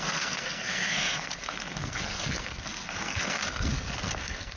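Ice skate blades scraping and carving across outdoor pond ice during a hockey game, with sharp clacks of hockey sticks striking the puck and ice.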